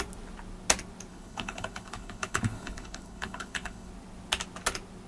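Keys of a computer keyboard being pressed in irregular, uneven keystrokes while code is edited, over a faint steady low hum.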